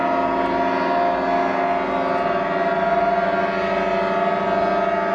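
Several boats' horns blowing together in long, steady, overlapping blasts.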